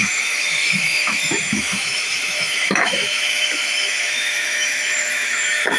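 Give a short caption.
Vacuum cleaner running steadily over a wooden floor, with a few short knocks and low bumps as it is pushed about.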